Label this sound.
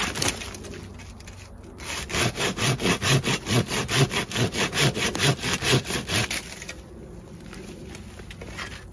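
hand saw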